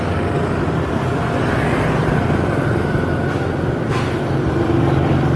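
Steady city street traffic: motorbikes and cars running and passing.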